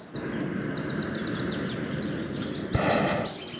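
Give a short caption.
Small birds chirping in quick repeated phrases over a steady rushing background noise, which cuts in and out abruptly.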